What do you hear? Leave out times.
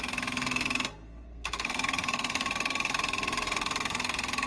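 Excavator-mounted hydraulic breaker hammering rapidly on bedrock, breaking it up, with the digger's engine running underneath.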